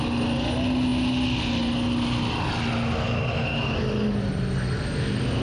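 Car engine held at high revs during a tyre-smoking burnout, its pitch wavering up and down as the revs rise and fall.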